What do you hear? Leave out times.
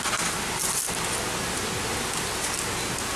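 Scattered light clicks and taps of plastic and metal from an Asus X453M laptop keyboard being handled and lifted out of its palmrest frame.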